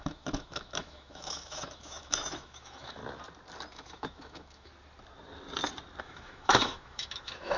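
Keys jangling and clicking in a camper's door-knob lock as it is unlocked, followed by rattling and clicking of the metal entry door and screen door being opened, with one loud knock about seven seconds in.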